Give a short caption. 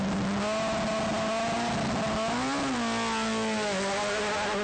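Rally car engines held at high revs on a stage start line, the revs climbing, holding and dipping again as the drivers blip the throttle.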